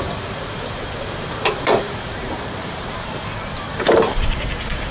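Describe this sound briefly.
Car body hardware of a Mitsubishi Lancer: a string of sharp clicks and clunks as the hood release is pulled and the bonnet is unlatched, lifted and propped open on its stay rod.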